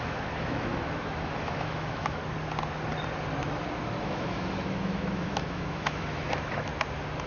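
Motorcade vehicles driving past on the street: steady engine and tyre noise with a low engine hum, and a few sharp clicks scattered through.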